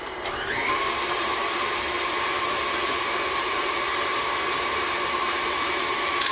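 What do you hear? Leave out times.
KitchenAid Artisan stand mixer beating thick almond-flour cake batter in its metal bowl.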